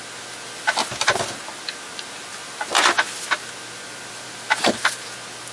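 Woodworking clamps being squeezed tight on a glue-up: short clusters of clicks and clacks, three of them about two seconds apart, the middle one loudest.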